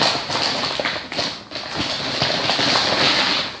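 Glossy plastic mailer bag crinkling and rustling as it is handled and opened, in uneven bursts.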